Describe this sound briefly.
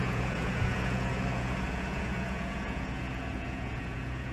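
Electric kindling-cutting machine running: a steady motor hum under the hiss of its saw cutting boards into sticks as the rubber feed wheel pulls them through.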